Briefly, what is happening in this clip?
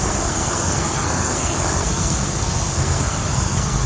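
A steady, high-pitched late-summer insect chorus, crickets or similar chirring insects, with a low steady rumble underneath.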